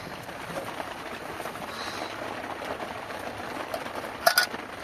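Steady hiss of heavy rain. About four and a half seconds in, two sharp knocks close together stand out above it.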